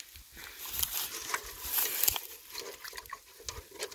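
Hand-held rocks being swished and rubbed in a bucket of muddy water to wash them, with scattered scuffs and clicks.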